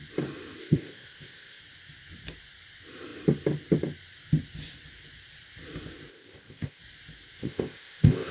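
Clear acrylic stamp block tapped on an ink pad and pressed down onto cardstock: a series of soft knocks and taps, with a quick cluster about three and a half seconds in and the loudest knock near the end.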